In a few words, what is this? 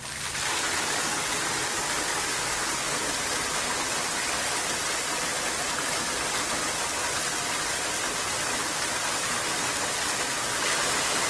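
fountain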